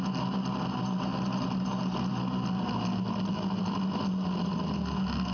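Polaris RZR 570 side-by-side's single-cylinder engine running steadily at an even trail speed, heard from on board the vehicle.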